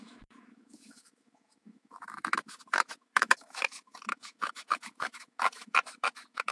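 Scissors cutting through corrugated cardboard with a paper template glued on it: a run of crisp snips, about three a second, starting about one and a half seconds in. Before that, faint rustling of the paper and cardboard being handled.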